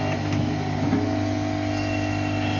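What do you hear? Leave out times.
Hot-air SMD rework station running: a steady hum from its blower with a hiss of air.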